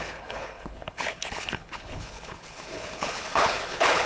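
Wire birdcage being handled and lifted down from its rack: scattered light clicks and rattles of the metal wire, with two louder knocks near the end.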